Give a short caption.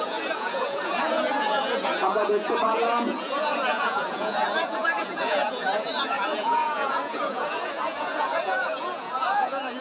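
A large crowd of spectators chattering loudly, many voices talking over one another.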